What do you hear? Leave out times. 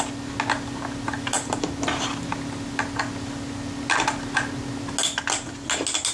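Scattered small metallic clicks and taps of tools working a Retina I camera's shutter retaining ring in the lens mount, over a faint steady hum.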